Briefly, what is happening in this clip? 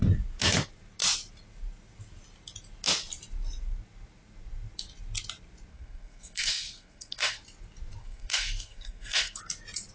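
Sharp plastic clicks and snaps, about ten of them at irregular intervals, as a Samsung Galaxy A32 5G's body is handled and pressed in the hands.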